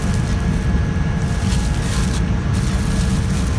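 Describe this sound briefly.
Steady low rumble and hum of a Boeing 787-9 airliner cabin.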